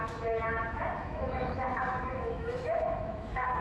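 Gulls calling repeatedly: several high, harsh, pitched calls one after another, over a steady low rumble.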